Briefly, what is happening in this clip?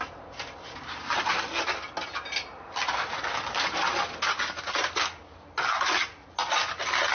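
Dry decomposed-granite soil being poured and scraped with a steel trowel over old clay roof tiles set on edge, a gritty scraping with small clinks of grit and metal on tile.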